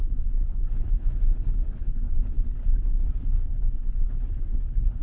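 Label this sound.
ship engine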